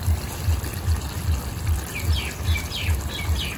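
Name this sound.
thudding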